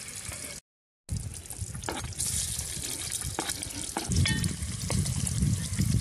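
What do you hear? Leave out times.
A steel ladle stirring sliced bottle gourd in an aluminium pot over a wood fire, with scattered metal clinks and scrapes over a steady hiss from the simmering pot and fire.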